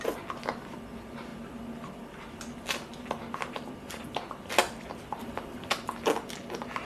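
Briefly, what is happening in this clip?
Puppy sucking milk from a feeding bottle's teat: a run of short, irregular clicks and smacks from its mouth.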